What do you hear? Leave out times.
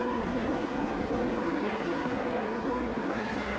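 Several de Havilland Tiger Moth biplanes flying overhead, their piston engines droning steadily with a slowly wavering pitch.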